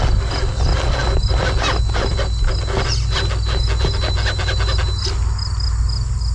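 RC rock crawler working over rough rocks: a rapid run of clicks and scrapes from tyres and chassis on stone, pausing about five seconds in and starting again near the end, over a steady low rumble. A thin high whine stops sharply about five seconds in, and insects chirp faintly in the background.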